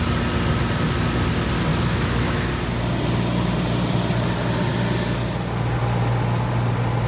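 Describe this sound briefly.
Cessna 182's piston engine and propeller droning steadily in cruise, heard inside the cabin with the rush of air over the airframe.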